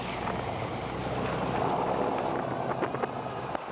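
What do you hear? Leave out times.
A 4x4 truck's engine running steadily as its tyres plough through a muddy water hole.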